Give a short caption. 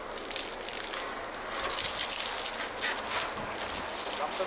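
Steady hiss and spatter of a hose's water jet spraying against a truck's cab and bumper.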